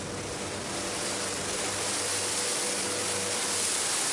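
Motorboat under way: the engine hums steadily under the rush and splash of water along the hull.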